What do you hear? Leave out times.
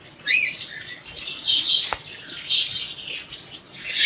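Small birds chirping, a string of short high calls, several of them rising-and-falling arcs.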